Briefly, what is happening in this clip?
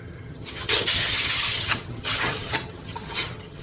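A rag rubbing over a freshly glued walnut panel, wiping glue squeeze-out off the seam.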